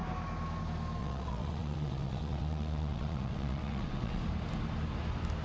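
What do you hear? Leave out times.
Heavy fire-truck engines rumbling past at parade speed.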